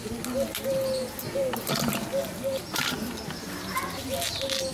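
Cauliflower florets being cut on a boti blade and dropped into an aluminium bowl of water: a few sharp cuts and splashes about a second apart. A dove coos repeatedly in the background.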